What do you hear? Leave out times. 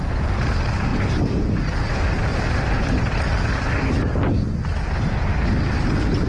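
Wind buffeting the microphone over the rumble of mountain-bike tyres rolling fast on a dry dirt trail, with a couple of faint clicks.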